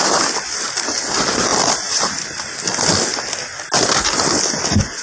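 Footsteps of boots on a dirt trail covered with dry leaves: a crunch and rustle with each step, about one a second, with a heavier thud about four and a half seconds in.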